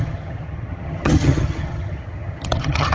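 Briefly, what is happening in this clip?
Aerial firework shells bursting overhead.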